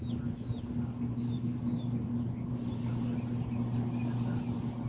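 A steady low hum runs throughout, with short, high, falling bird chirps several times over it.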